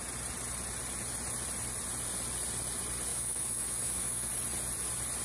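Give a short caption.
Kubota M6040 tractor's diesel engine running at a steady speed while pulling a disc harrow, heard as a low, even hum under a steady high hiss.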